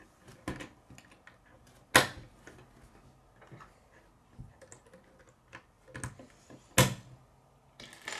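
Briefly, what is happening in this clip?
K'nex plastic rods and connectors being snapped together and handled: irregular sharp plastic clicks.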